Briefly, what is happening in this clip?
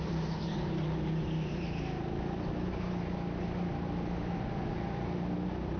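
Onboard go-kart engine running hard, its note dipping and rising again several times as the kart slows for corners and accelerates out of them.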